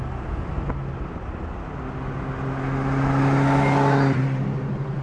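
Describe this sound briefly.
Car engine running at a steady cruise with tyre and road noise, heard from inside the cabin while driving.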